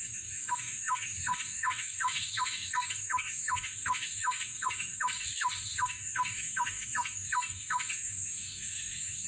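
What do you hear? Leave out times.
Steady high-pitched insect drone.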